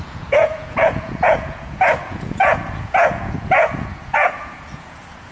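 A dog giving eight short, evenly spaced barks, about two a second, which stop a little over a second before the end.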